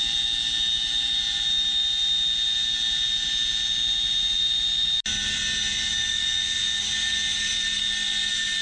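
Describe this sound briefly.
CH-47 Chinook helicopter heard from inside its cabin in flight: its twin turboshaft engines give a steady high whine over a low rotor rumble.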